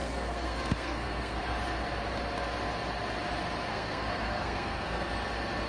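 Steady hum and hiss with a strong low rumble, like a running fan or air-conditioning unit, with a single sharp click about a second in.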